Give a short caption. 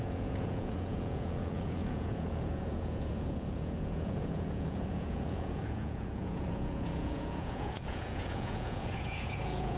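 Go-kart motor running under the driver's seat at speed, its pitch rising and falling slowly with the throttle through the corners, over a steady rush of wind and track noise.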